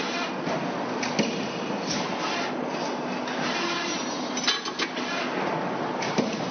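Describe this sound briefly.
Punch-press line with Estun gantry sheet-metal feeders running automatically: steady machine noise full of sharp clacks and knocks from the presses and feeder arms.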